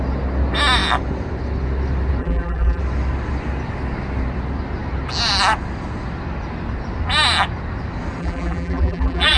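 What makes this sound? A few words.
frog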